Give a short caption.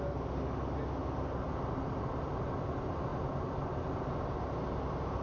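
Semi-truck running down the highway, heard from inside the cab: a steady low engine drone under constant road noise.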